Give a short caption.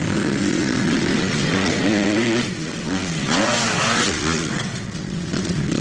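Motocross bike engines revving hard, the pitch climbing and dropping again and again as the riders accelerate and shift through the gears.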